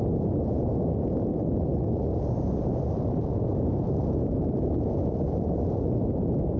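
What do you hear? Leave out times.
Steady, loud, low wind rumble buffeting the microphone of a motorcyclist riding at speed.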